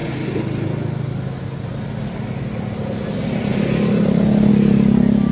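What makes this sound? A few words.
vehicle engine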